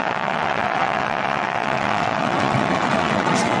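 Steady noise from a large football stadium crowd, an even wash of many voices with no single sound standing out, during a live play.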